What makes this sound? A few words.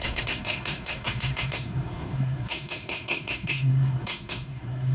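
spoon on pan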